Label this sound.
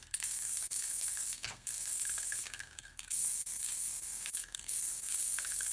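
spray can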